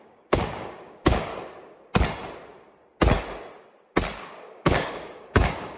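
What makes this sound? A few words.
gunshot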